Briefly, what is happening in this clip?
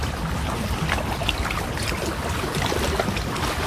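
Muffled underwater sound with a few sharp knocks as glass beer bottles are set down among stones in the shallows.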